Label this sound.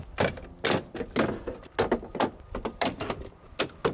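knocks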